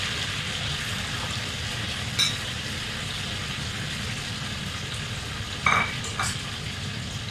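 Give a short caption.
Kofta meatballs frying in hot oil in a pan.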